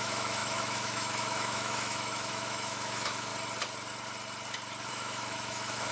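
Small petrol engine on a walk-behind rice reaper running steadily, with a couple of sharp clicks around the middle.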